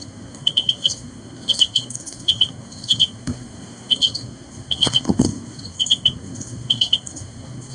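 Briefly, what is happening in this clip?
Crickets chirping, the males rubbing their wings together.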